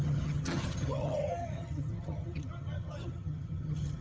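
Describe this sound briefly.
Side-by-side UTV engine running at low revs as the machine crawls over rock ledges, swelling with several short bursts of throttle.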